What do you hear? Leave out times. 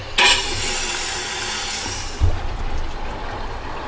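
Small clicks and knocks of a metal deck-fill cap being opened and a garden-hose spray nozzle being fitted into the filler.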